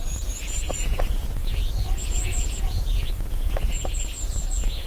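Birdsong: several birds chirping, with runs of short high chirps and quick trills that come and go, over a steady low rumble of background noise.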